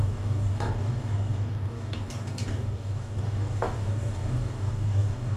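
Sliced onions frying gently in oil in a stainless steel pot, a soft steady sizzle, with a few sharp clinks of a metal ladle against the pot. A steady low hum runs underneath.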